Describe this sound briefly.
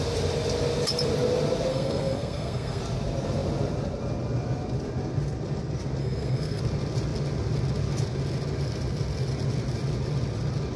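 Airbus A320 jet engines heard from inside the cabin during the takeoff roll.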